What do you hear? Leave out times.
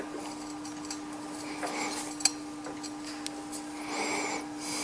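Metal lathe turning slowly, winding steel spring wire onto a tapered mandrel to form a valve spring.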